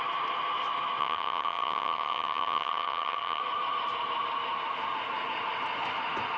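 Model train running along the track, heard from a camera riding on it: a steady whir of motor and wheels with faint scattered clicks.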